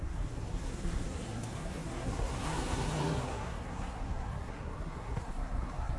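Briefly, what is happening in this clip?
Street traffic.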